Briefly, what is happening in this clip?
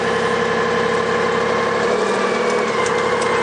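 Diesel engine of a tracked armored personnel carrier running steadily after start-up.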